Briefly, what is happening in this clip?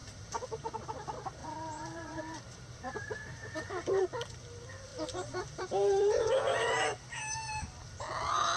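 Backyard chickens.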